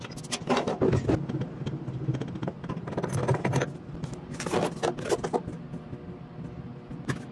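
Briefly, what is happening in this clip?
Metal clinks and clanks of small parts and tools being handled while a new chuck is fitted to a spindle shaper.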